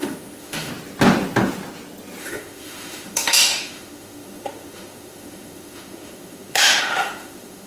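Kitchen utensils and containers clinking and knocking, a handful of separate sharp knocks. The two loudest, about three and a half seconds in and again just before seven seconds, ring briefly like a metal spoon striking a vessel.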